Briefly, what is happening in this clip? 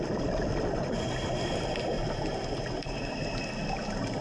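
Scuba breathing heard underwater: a diver's regulator hissing on each breath, with bubbling and gurgling from exhaled air, over steady water noise.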